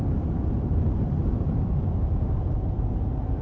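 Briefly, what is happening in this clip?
Steady low rumble of road, tyre and engine noise inside a vehicle cruising at highway speed, heard from within the cabin.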